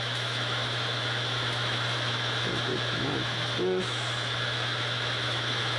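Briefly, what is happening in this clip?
Teletype ASR 33 running with its motor humming while punched paper tape is loaded into the reader.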